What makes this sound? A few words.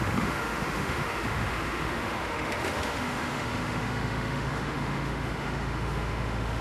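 diesel engine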